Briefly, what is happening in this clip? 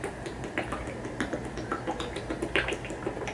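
Drinking from a large thin-walled plastic water bottle: faint, irregular clicks and crackles from the plastic as it flexes in the hand.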